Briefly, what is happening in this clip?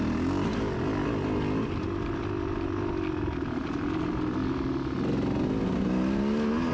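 Dirt bike engine running under load on a rough trail, its pitch rising and falling as the throttle is opened and closed.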